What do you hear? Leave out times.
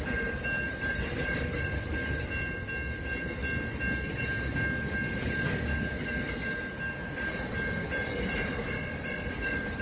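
Long double-stacked container freight train passing close by: a steady rumble and clatter of wagons and wheels, with a constant high-pitched whine held over it.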